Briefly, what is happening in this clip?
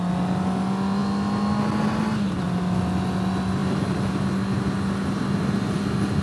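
Motorcycle engine running at road speed, heard from a helmet-mounted camera under heavy wind noise.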